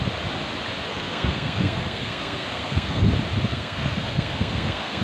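Tall waterfall pouring into its plunge pool: a loud, steady rush of falling water. Irregular low gusts of wind buffet the microphone.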